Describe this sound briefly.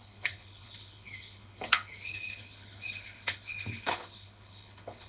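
Wooden rolling pin rolling out dough on a board, with occasional light knocks, and faint high chirps repeating throughout over a steady low hum.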